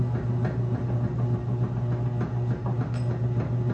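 A steady low hum, with faint soft taps and rustles from hands braiding dough strands on a countertop.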